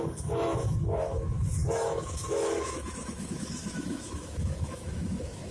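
CSX GE AC44CW diesel locomotives sounding the horn in about five short blasts over the first three seconds, then the locomotives and freight cars running past close by at speed, with steel wheels clattering over the rail.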